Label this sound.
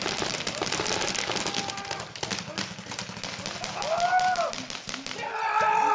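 paintball marker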